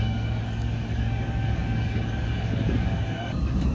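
A vehicle engine running steadily, with a low hum and a faint steady whine above it. The sound changes about three and a half seconds in.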